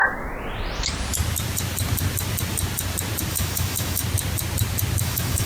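1903 Waltham pocket watch movement ticking. A single slowed, muffled tick comes at the start, then the ticking speeds up to normal over about the first second and settles into an even, crisp rhythm of about five ticks a second.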